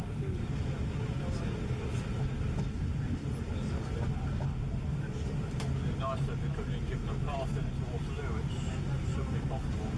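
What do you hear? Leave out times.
Steady low running rumble of a moving railway passenger coach, wheels on the track, heard from inside the carriage, with faint passenger voices now and then.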